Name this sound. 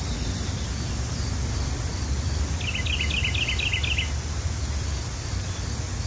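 stream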